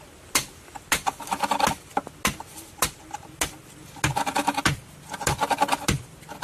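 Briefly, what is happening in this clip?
A knife chopping and cutting into a green bamboo tube.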